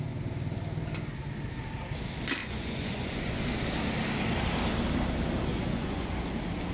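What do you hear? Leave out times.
Steady low rumble of running engines.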